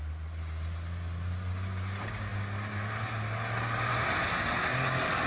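Tata Altroz hatchback driving, its engine giving a steady low hum, with a hiss that grows louder over the last two seconds.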